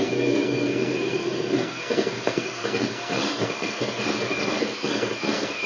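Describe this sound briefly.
Handheld electric mixer running steadily, its beaters whipping egg whites for a meringue: a continuous motor hum with a thin high whine.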